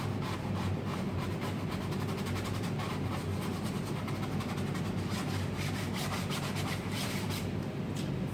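Paint being rubbed onto a stretched canvas with a brush in quick scraping strokes, busiest past the middle, over a steady low hum.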